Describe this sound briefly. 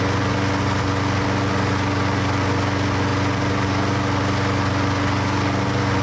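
Briggs & Stratton 6.75 hp single-cylinder lawn mower engine running steadily at a constant speed, on its replacement ignition coil.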